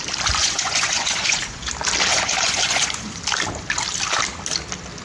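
A hand swishing and scrubbing a toy truck in a basin of muddy water: splashing and sloshing in several bursts, quieter near the end.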